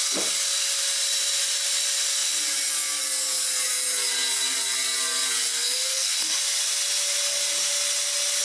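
A power tool running continuously while cutting an LED strip channel to length. Its motor pitch sags a little about three to six seconds in, as if under load, then recovers.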